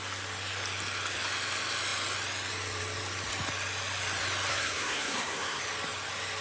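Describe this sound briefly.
Steady hiss of water spraying from a garden hose nozzle onto paving stones, with a steady low hum underneath.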